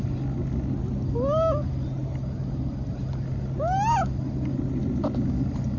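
Baby monkey crying twice, about two and a half seconds apart: short high calls that rise and then fall in pitch, the second climbing higher and lasting a little longer.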